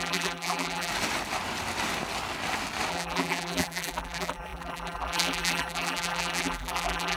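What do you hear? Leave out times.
Hands squeezing and kneading a soap-lathered mesh loofah in thick foam: steady wet squelching with a fine crackle of foam, and many small clicks.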